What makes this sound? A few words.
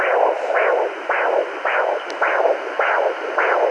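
fetal doppler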